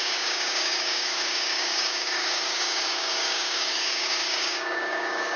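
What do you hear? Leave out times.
Bench-top combination belt and disc sander running steadily, with a flat panel pressed against the spinning disc in two long passes.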